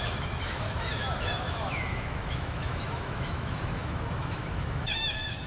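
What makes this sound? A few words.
monkey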